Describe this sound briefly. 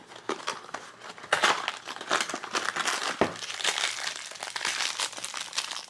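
Small cardboard blind box being pulled from its display case and torn open by hand.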